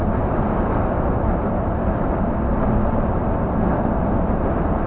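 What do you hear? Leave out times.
Cab noise of a Scania K124 360 coach cruising on a highway: the steady low drone of its rear-mounted straight-six diesel engine mixed with road and tyre noise.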